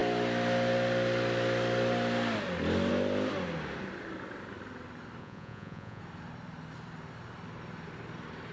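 Stihl BR 800 backpack leaf blower's two-stroke engine running at full throttle with a rush of air, then throttled back about two and a half seconds in: the pitch drops and it settles to a lower, quieter idle.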